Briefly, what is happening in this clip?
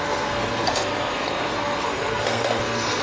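Steel spoon scraping and clinking lightly as paneer stuffing is scooped from a bowl and pressed onto rolled dough, in scattered short clinks.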